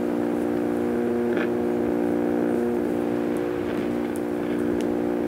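Low steady drone of several held tones, a sustained ambient film-score pad, with a few faint soft ticks over it.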